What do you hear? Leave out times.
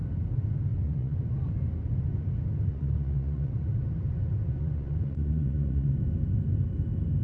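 Airliner's wing-mounted jet engines at takeoff power, heard from inside the cabin during the takeoff run and initial climb: a loud, steady deep rumble with a faint high whine over it.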